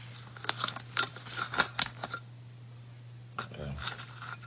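Sharp clicks and clacks of the gauntlet prop's hard parts being handled and fitted together, about five in the first half, the loudest a little after one and a half seconds in.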